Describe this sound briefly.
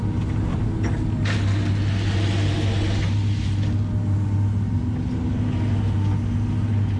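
Caterpillar excavator's diesel engine running steadily, heard from inside the cab, as the bucket scoops, dumps and spreads driveway gravel. The rock clatters in many small clicks.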